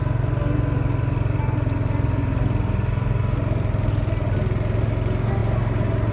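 Small boat engine running steadily, a loud even drone that drives the wooden boat along.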